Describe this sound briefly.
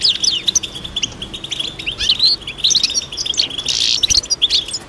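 A group of European goldfinches twittering and chattering together, with many overlapping quick chirps and trills running on without a break.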